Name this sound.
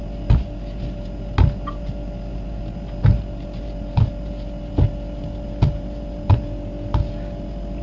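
spoon on pot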